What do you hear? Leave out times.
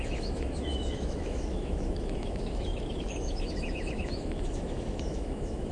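Several small birds chirping and twittering in quick high calls over a loud, steady low rumble.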